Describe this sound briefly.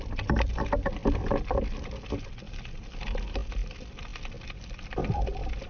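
Muffled underwater noise picked up inside a camera housing: a wash of moving water with dull knocks and bumps.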